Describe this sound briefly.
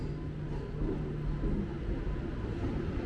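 Mumbai air-conditioned suburban electric train (AC local) pulling into the platform: a steady rumble that grows a little louder as the front car draws alongside.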